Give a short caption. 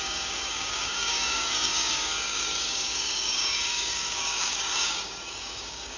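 Band saw cutting through a block of wood.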